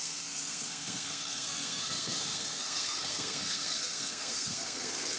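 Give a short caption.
Steam locomotive blowing off steam in a steady hiss.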